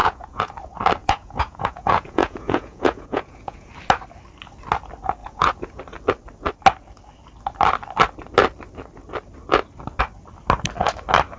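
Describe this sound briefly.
Close-miked biting and chewing of a dry chalk bar: an irregular run of sharp, crumbly crunches and snaps, often in quick clusters, with softer grinding between bites.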